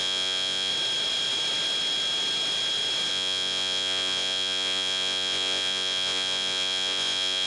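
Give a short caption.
Electric RC car's motor and drivetrain whining at one steady high pitch while it cruises at speed on a 2S LiPo pack, heard from on board with tyre and wind noise underneath.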